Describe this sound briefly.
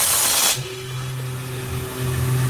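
Tormach 440 CNC mill machining a brass part: the spindle runs with a steady hum and hiss.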